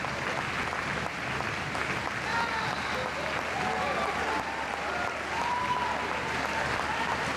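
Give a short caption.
A large indoor audience applauding steadily, with voices calling out and cheering over the clapping.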